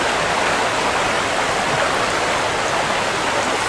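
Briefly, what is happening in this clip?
Shallow brook flowing steadily over stones, an even rush of water.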